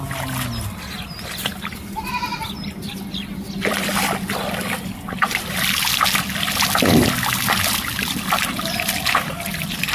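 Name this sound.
cast net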